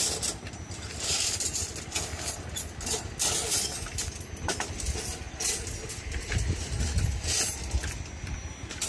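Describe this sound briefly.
Steel reinforcing bars clinking and rattling as they are handled, in irregular sharp metallic clinks, over a low steady rumble.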